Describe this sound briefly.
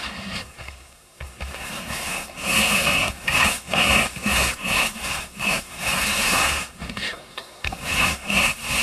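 Paint roller on a wooden extension pole rolled back and forth over a ceiling.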